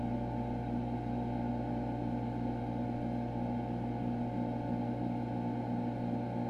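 Steady drone from 3/4 hp pool pumps, their vibration picked up by piezo microphones and played back through instrument amplifiers and bass transducers. It is a low hum with several higher tones held above it, unchanging throughout.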